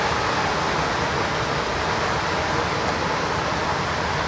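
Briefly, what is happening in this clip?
Nitrogen venting from an overturned liquid nitrogen tanker trailer: a steady, loud hiss that eases off slightly over time, with a low rumble underneath.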